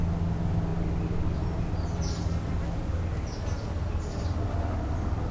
Forêt de la Roche Merveilleuse, Réunion - 20181205 120044 lg78rvsa0466 ambiance sonore CILAOS MATARUM
04:56 tec tec mouche, merle-maurice (loin)
08:20 passage hélicoptère de type robinson, exemple à isoler et à mettre à part dans les exemple de nuisances anormales.
les oiseaux chantent plus fort sur le moment mais ensuite s'arrêtent
13:28 nouveau passage hélicoptère
24:08 hélico plus loin
Il s'agit d'un petit robinson de couleur blanche.
28:39 retour calme.
Cet enregistrement est l'occasion de mesurer l'émergence acoustique
5 December 2018, 12:00